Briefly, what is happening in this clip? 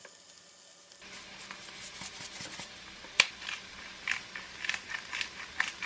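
Onion, leek and sliced chicken-breast sausage sizzling in a frying pan as they are stir-fried with a spatula, with the spatula scraping over the pan.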